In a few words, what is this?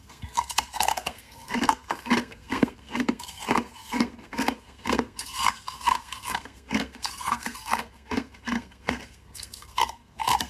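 ice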